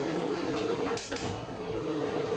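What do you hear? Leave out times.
Electric dough sheeter running, its conveyor belts and rollers carrying a slab of croissant dough laminated with margarine, with a steady hum.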